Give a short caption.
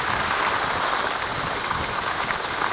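Skis sliding over snow, a steady gritty hiss.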